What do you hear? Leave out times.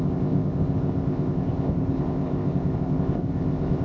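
Steady rush of air and rumble inside an ASK 21 glider's cockpit as it rolls off the grass and climbs away on launch.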